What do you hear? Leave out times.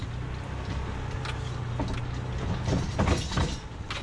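Jeep Cherokee's engine running steadily as it tows a loaded log arch over rough woodland ground.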